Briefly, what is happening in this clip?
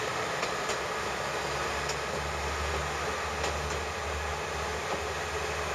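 Diesel railcar running on the rails, a steady noise of engine and wheels with a few sharp clicks from the track.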